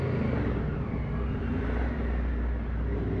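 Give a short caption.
Adventure motorcycle's engine running while riding a gravel road.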